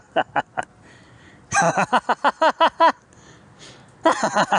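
A man's forced, rhythmic 'ha-ha-ha' laughter done as laughter yoga: three bouts of quick, evenly spaced laughing syllables with short pauses between.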